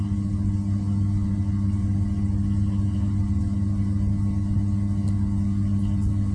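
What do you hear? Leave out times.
Steady low machine hum that holds one pitch without changing, with a few faint ticks.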